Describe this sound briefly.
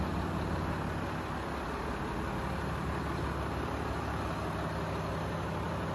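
Volvo FM 450 tractor unit's 13-litre six-cylinder diesel engine idling steadily.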